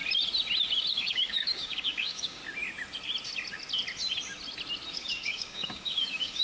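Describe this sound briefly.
Wild birds singing, many overlapping chirps and trills.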